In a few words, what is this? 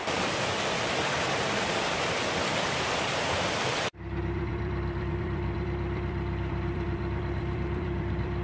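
boat engine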